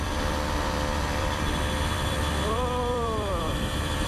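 49cc Motoped Survival Bike engine running steadily at a cruise of about 30 miles an hour, with wind rushing over the microphone. Around the middle, a short voice-like sound rises and then falls in pitch.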